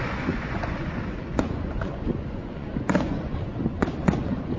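Aerial firework shells bursting: four sharp bangs, one about a second in, another a second and a half later, then two in quick succession, over a steady low rumble.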